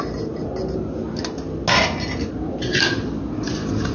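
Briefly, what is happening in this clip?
Roasted sesame seeds, peanuts and cashews being scraped off a steel plate into a steel mixer-grinder jar.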